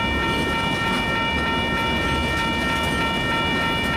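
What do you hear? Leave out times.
Freight train of boxcars and tank cars rolling past: a steady, loud rumble of wheels on rail, with a steady high-pitched whine over it.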